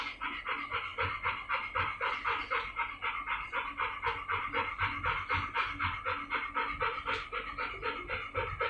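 Dog panting rapidly with its mouth open and tongue out, an even rhythm of about four to five breaths a second.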